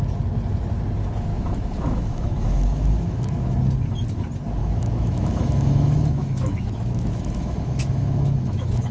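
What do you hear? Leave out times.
Truck engine idling steadily at a stop.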